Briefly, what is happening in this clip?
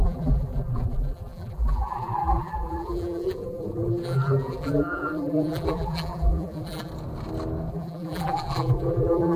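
Car engine heard from inside the cabin during a cone slalom run, revving up again and again in rising pulls and dropping back between them, with brief tyre squeals and rattling clicks from the cabin.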